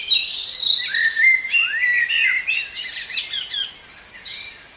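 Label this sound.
bird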